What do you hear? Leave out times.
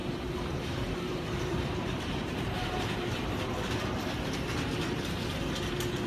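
Underground metro station ambience: a steady mechanical hum with a constant tone and a low drone over a continuous background rush.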